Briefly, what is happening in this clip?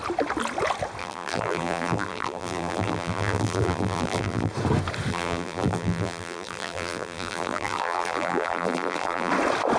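Water splashing and lapping against a sea kayak's hull as it is paddled through shallow water.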